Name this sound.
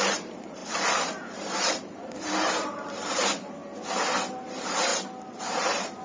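hand saw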